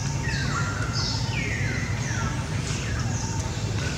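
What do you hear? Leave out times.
Birds calling in the forest: many short, high calls, each falling in pitch, repeating one after another over a steady low background rumble.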